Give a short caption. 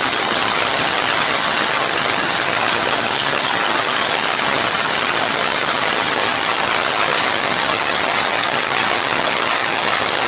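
Heavy rain falling steadily, an even dense hiss with a few sharper drop ticks here and there.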